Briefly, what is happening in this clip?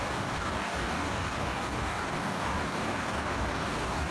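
Heavy rain falling steadily on the ground and nearby roofs: an even, unbroken hiss.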